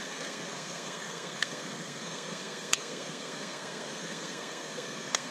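Steady rush of a creek running over rocks, with three short sharp clicks as a folding solid-fuel pocket stove is handled and folded shut.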